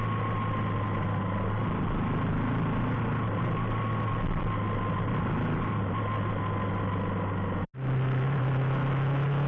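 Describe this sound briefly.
Motorcycle engine running steadily at highway speed under throttle.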